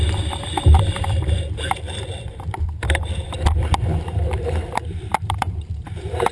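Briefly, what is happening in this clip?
Underwater sound picked up through a camera housing as a spearfisher fin-kicks toward the surface: a low, fluctuating rumble of water moving past the housing, with scattered sharp clicks.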